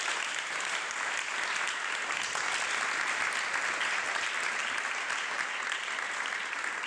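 Small seated audience applauding with steady, dense clapping.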